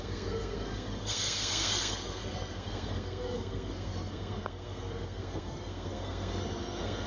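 Steady low rumble of an approaching WDP4D diesel locomotive and its train. About a second in, a burst of hissing air lasts about a second.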